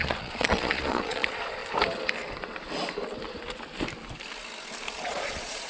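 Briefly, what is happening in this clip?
Mountain bike rolling fast down rocky, rooty dirt singletrack: a steady rush of tyre noise broken by frequent short clicks and rattles as the bike goes over roots and rocks.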